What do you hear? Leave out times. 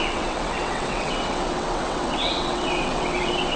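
Birds calling and singing, many short chirps scattered throughout, over a steady background hiss of outdoor noise.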